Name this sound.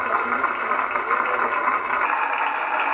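audience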